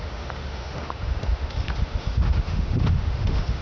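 Steady rushing of the fast-flowing Niagara River, overlaid by gusty wind buffeting the microphone as a low rumble that strengthens about halfway through, with scattered light crackles and clicks.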